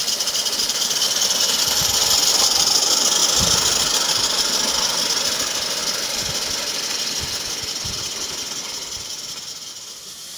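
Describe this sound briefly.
Live-steam garden-railway locomotives hissing steam as they pass, with a few faint low knocks.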